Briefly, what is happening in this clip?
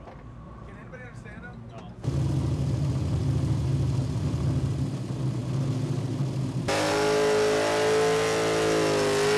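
Nissan Silvia S13 drift car engine running with a loud, low rumble.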